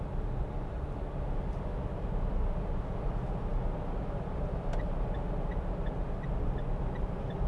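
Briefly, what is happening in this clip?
Mitsubishi L200 2.5 DI-D four-cylinder turbo-diesel and road noise heard from inside the cab while driving.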